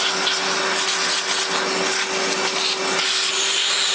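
Vacuum cleaner running steadily at one even pitch, its nozzle sucking leftover coffee grounds out of the burr chamber of a Rancilio Kryo 65 espresso grinder.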